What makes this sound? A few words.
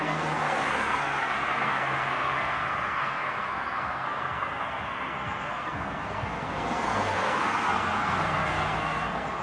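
ambulance siren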